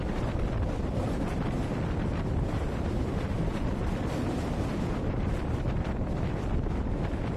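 Wind blowing hard on the microphone over the steady running noise of a moving passenger train.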